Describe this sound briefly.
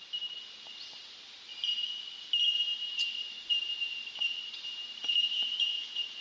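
Chorus of bell miners (Australian bellbirds): many overlapping high, bell-like 'tink' notes on nearly one pitch, repeated without pause.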